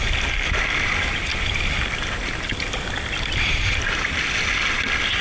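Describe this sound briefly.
Kayak paddle strokes and water hissing along a racing kayak's hull as it glides down a river, over a low uneven rumble.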